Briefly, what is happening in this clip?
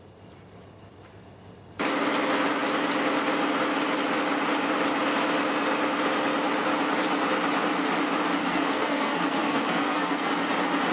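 Face-milling cutter on a GMTK Accuracer vertical mill-turn machine cutting across a steel block.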